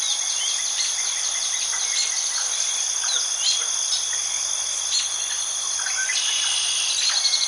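Steady high-pitched trilling of insects, with scattered short bird chirps and a fast pulsed trill near the end.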